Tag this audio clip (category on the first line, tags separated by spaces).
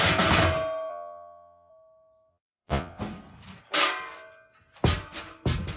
Sound effects > Other
crash catastrophe muddle tragic wedge cargo clutter mayhem mess fall roll throw loads attic devastation percussive disaster stock havoc jumble pull shipwreck wreakage shatter disorder metal flooring chaos bazaar tragedy